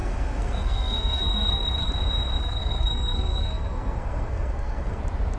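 Class 1200 electric locomotive rolling slowly toward the listener over a steady low rumble, with a high wheel squeal held for about three seconds from just under a second in.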